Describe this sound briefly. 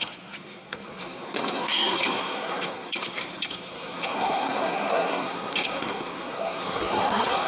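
Tennis rally on a hard court: a string of sharp racket strikes on the ball and ball bounces.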